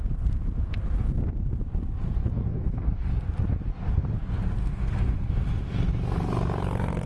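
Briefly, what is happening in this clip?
Wind rumbling on the microphone of a moving bicycle, steady and loud throughout.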